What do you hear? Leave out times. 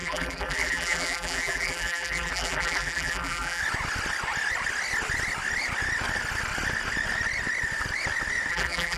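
Brushless-motored HPI Savage XS Flux RC truck driving over rough grass, heard from its onboard camera: a steady, wavering motor whine over the rumble and rattle of the chassis and tyres.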